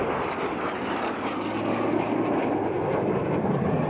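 Jet noise from a formation of BAE Hawk jets flying past, each with a single Rolls-Royce Turbomeca Adour turbofan: a steady rushing noise with a faint high whine that falls in pitch over the first second.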